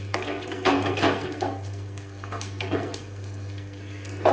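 A metal spatula scraping and clinking against an aluminium kadhai while stirring jaggery melting in ghee: a few irregular knocks, the loudest near the end. A steady low hum runs underneath.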